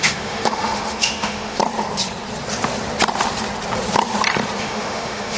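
Tennis rally on a hard court: sharp racket strikes and ball bounces at irregular intervals, roughly every half second, over a steady crowd murmur.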